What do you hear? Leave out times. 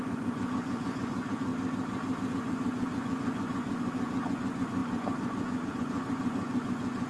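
Yard tractor's diesel engine running at a steady, even speed as it drives the hydraulic hoist that slowly raises the aluminum end-dump box.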